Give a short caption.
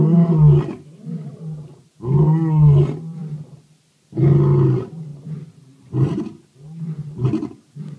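Lion roaring.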